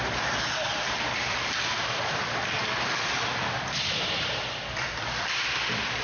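Ice hockey rink game noise: skates scraping the ice with scattered knocks of sticks and puck, and a brief louder rush of noise about four seconds in.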